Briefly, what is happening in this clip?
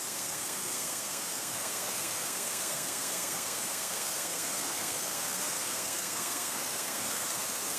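Steady rush of fast-flowing river water, an even hiss with nothing else standing out.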